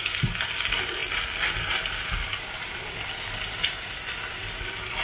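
Hot oil sizzling steadily under grated-potato pancakes (Reibekuchen) frying in a pan, with a brief click of the spoon in the pan about three and a half seconds in.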